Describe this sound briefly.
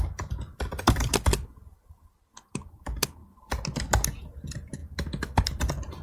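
Typing on a computer keyboard: long runs of quick keystrokes with a few brief pauses between bursts.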